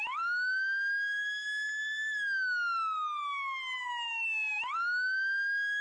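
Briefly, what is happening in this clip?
Wail siren of a SAMU motorcycle ambulance sounding continuously. Each cycle jumps quickly up in pitch, holds briefly.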